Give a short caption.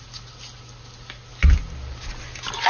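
Small metal parts being handled on a wooden workbench.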